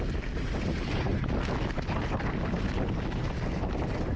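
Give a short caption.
Wind rushing over a GoPro's microphone on a downhill mountain bike descending at speed, mixed with tyre noise on a rough dirt and rock trail and constant small knocks and rattles from the bike.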